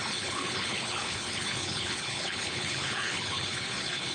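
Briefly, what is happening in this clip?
A group of black pigs eating feed off a concrete floor: steady chewing and rooting, with many small clicks throughout.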